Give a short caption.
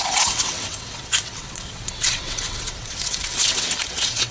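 Floam, slime packed with tiny foam beads, pressed and squeezed by hand, in several bursts of crunchy noise with quiet stretches between.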